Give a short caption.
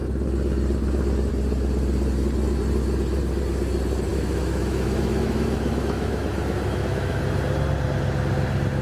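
Shelby GT500's supercharged 5.4-litre V8 starting up after sitting unused for a while.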